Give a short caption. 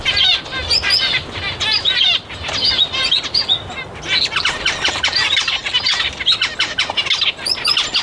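A mixed flock of small aviary birds chirping and twittering, many rapid high calls overlapping without a break.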